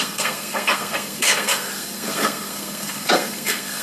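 Scattered light clicks and taps of an electric water heater's sheet-metal access cover being worked loose and lifted off. Two sharper clicks stand out, one in the first half and one near the end, over a faint steady hum.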